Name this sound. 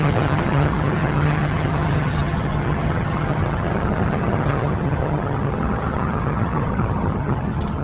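background noise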